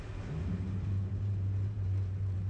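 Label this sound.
boat engine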